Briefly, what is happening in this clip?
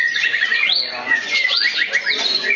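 White-rumped shama singing without a break: a fast, varied stream of whistled phrases, rapid trills and sliding notes.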